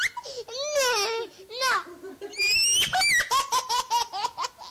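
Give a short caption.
A baby laughing in bursts, mixed with very high, squeaky voice-like repeats from plush pig toys that record and play back what they hear.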